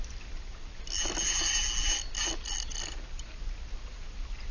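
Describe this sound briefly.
Water lapping against a plastic kayak and wind rumbling on the microphone.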